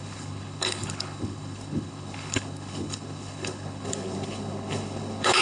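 Metal spoon stirring thick, moist teff porridge with chopped apple and cinnamon in a bowl: faint squelching and light scraping, with a sharper, louder knock about five and a half seconds in.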